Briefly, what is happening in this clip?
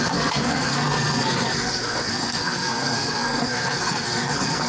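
A few sharp knocks of a knife on a cutting board as zucchini is cut.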